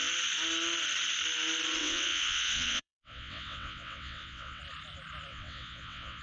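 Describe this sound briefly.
Chorus of frogs calling after rain: a dense high-pitched chorus with deep croaks repeated in short rising runs.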